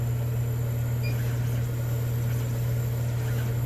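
Steady low hum of a 50 W CO2 laser engraver's running auxiliaries (air-assist pump, water pump and exhaust), with faint light whirs from the stepper motors as the laser head traces the job outline in track mode.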